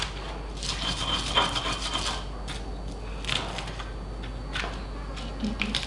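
Stone pestle crushing and grinding shallots, garlic and red chillies in a stone cobek mortar into spice paste: irregular scraping, crushing strokes with short knocks of stone on stone, busiest about a half to two seconds in.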